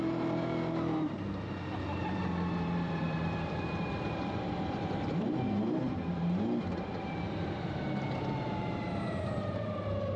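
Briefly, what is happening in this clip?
Big-block V8 of a 1978 Ford F-250 prerunner, heard from inside the cab, revving up and easing off again and again as the truck is driven.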